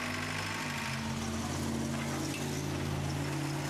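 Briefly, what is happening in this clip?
Caterpillar V130 forklift's engine running as the forklift drives and turns.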